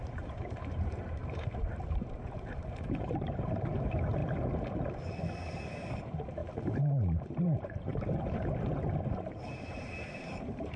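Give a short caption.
Scuba diver breathing through a regulator underwater.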